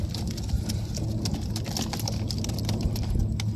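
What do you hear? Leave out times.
Quick, irregular clicks and taps of live shrimp and small fish flipping against a woven bamboo basket as a hand stirs the catch, over a steady low hum.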